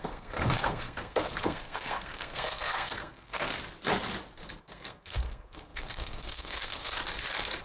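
Foil trading-card pack wrappers crinkling in the hands in irregular bursts, with a pack being torn open.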